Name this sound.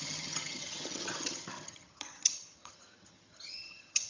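sewing machine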